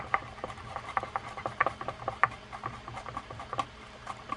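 Screwdriver driving a small screw through a Penn Peer 209 reel's side plate into a crossbar: a run of light, irregular metallic clicks and scrapes, several a second.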